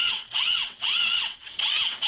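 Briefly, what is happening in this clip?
Makita 1/2-inch drill spinning a mixing paddle through glass-tile mortar in a plastic bucket.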